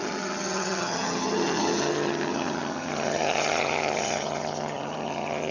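350cc speedway bike engine running hard as the bike slides through a turn on a dirt track. It holds a steady, buzzing note that rises slightly about one and a half seconds in.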